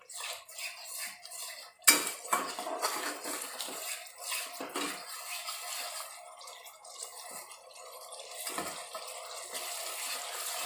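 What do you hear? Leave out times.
Perforated steel skimmer scraping and clinking against a steel kadhai as a spiced curd masala is stirred nonstop to keep the curd from splitting. Dense scrapes and knocks come first.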